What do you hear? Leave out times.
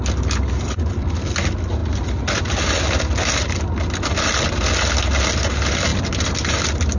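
Plastic rice-cake bag crinkling and rustling as it is handled, with scattered light clicks and a few sharper knocks. A low steady hum runs underneath.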